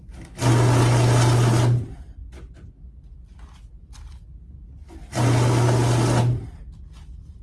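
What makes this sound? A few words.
money counter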